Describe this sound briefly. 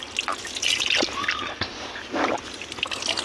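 Water dripping and trickling from cupped hands dipped in a shallow, muddy spring-fed hole: irregular small splashes and plinking drops.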